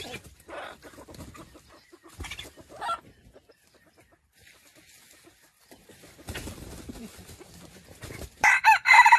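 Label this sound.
rooster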